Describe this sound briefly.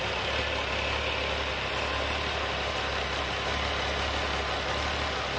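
1989 Cummins L10 turbocharged inline-six diesel engine idling steadily on a test-run stand.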